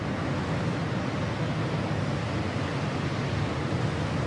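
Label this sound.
noise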